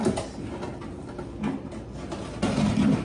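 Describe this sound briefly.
Hands handling thin plastic-backed sheets and packaging on a cardboard box: scattered light clicks, crinkles and rustles.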